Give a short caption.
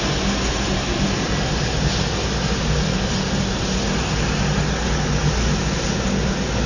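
Metal-finishing sanding machine running, with its abrasive belt and rotary brush heads spinning: a steady loud drone with a low hum and hiss.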